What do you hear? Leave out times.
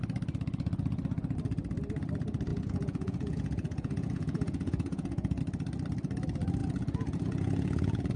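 Engines of small motorized outrigger racing boats running steadily as the boats head out.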